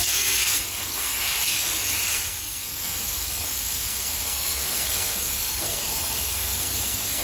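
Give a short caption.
Natural gas hissing out of a leaking building gas line under pressure.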